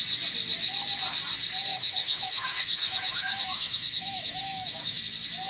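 Dense, steady, high-pitched insect drone with a fast pulsing flutter. From about half a second in, short rising-and-falling squeaky calls repeat, often in pairs, fainter than the drone.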